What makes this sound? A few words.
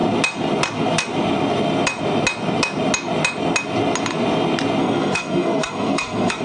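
hammer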